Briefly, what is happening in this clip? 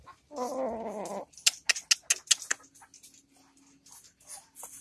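Kampung hen calling.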